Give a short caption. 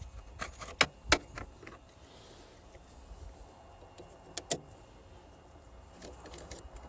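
Power-inverter battery cables and clamps being handled while they are hooked to a car battery's terminals: light rattling.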